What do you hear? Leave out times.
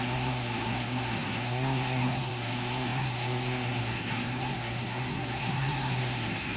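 Small engine of a walk-behind mini power tiller running under load while tilling soil, its pitch wavering up and down as it works.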